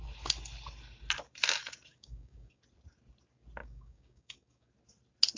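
Handling noise: a few scattered light clicks and taps of hard objects, with a low rumble of movement in the first second.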